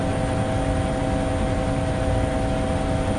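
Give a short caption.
Multirotor drone's electric motors and propellers whirring steadily, a constant whine of several fixed pitches over a rushing hiss.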